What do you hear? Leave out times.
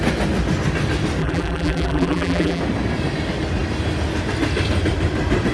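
CSX coal train's hopper cars rolling past, a steady rumble of steel wheels on rail.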